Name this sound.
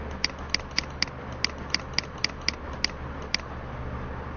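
computer mouse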